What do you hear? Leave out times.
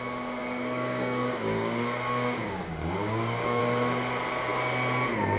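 Leaf blower running at high speed, blowing debris off a concrete driveway.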